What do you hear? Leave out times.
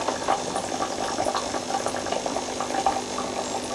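Aquarium water bubbling.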